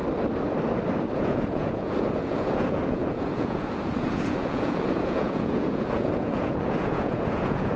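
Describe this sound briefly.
Heavy wind buffeting the camera microphone as the bicycle rolls downhill at speed, a steady low roar.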